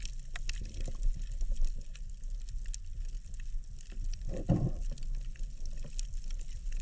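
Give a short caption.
Water around an underwater camera: a steady sloshing wash with scattered fine clicks and a few louder low thumps.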